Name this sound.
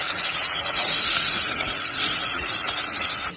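frying food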